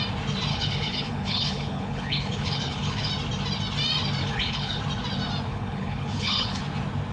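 Zebra finches calling: runs of short repeated notes, with a few quick rising notes in between, over a low steady hum.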